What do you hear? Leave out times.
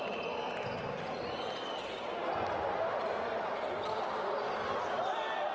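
Basketball game in a large sports hall: a ball bouncing on the hardwood court under loud, continuous crowd noise with shouting.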